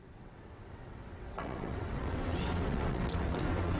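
Three-cushion carom billiards bank shot: a sharp click of the cue tip striking the cue ball about one and a half seconds in, then another ball click near the end as the balls run around the table. Under the clicks, a crowd murmur swells steadily and is loudest near the end; the shot misses the yellow object ball.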